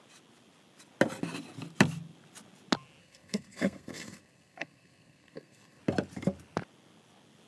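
Wooden plank and stick being handled by gloved hands on a cutting mat: scattered light knocks and scuffs as the wood is set down and picked up, with the busiest handling about a second in and again near five and a half seconds in.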